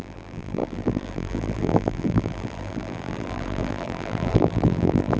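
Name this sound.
bus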